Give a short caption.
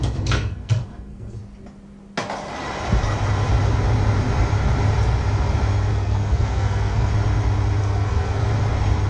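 Electric hand mixer running with its beaters in a plastic measuring jug, whisking an egg mixture.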